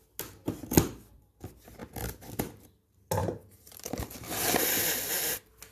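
Cardboard shipping box being handled and opened: a few knocks and rustles, then a long tearing rip about four to five seconds in as its seal is pulled off.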